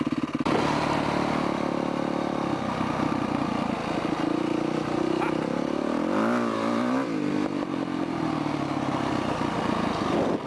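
Yamaha 450F motocross bike's single-cylinder four-stroke engine under way off-road. The throttle opens about half a second in and the bike pulls away. The revs rise and fall as it climbs the trail, then settle to a steadier note near the end.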